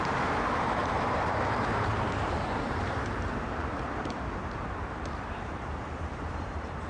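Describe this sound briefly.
A car driving past on the street.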